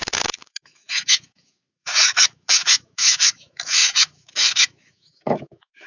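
P180 abrasive paper on a sanding block rubbing a balsa-wood wheel: a short stretch of continuous rubbing, then a run of separate short sanding strokes, roughly two a second, with a pause and fainter strokes near the end.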